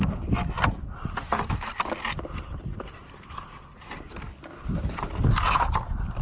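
A wooden plank being handled and shifted on asphalt: a run of irregular wooden knocks and scrapes, quieter for a second or so in the middle.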